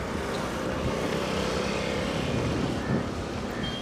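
Road traffic going by, with a motor vehicle's engine humming past close by through the middle, over a steady rumble of wind on the microphone.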